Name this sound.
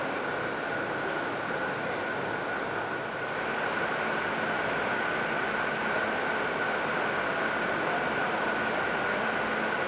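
machine drone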